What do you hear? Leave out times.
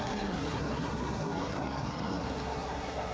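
Rally car engine at speed along the stage.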